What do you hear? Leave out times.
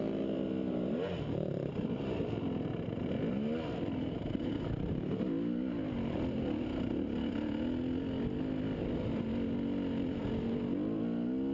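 Dirt bike engine running under load, its pitch rising and falling with the throttle and gear changes.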